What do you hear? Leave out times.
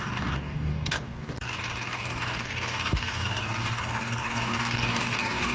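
Battery-powered caulking gun running steadily as its motor drives urethane adhesive out of the tube onto the windshield frame, with a few sharp clicks.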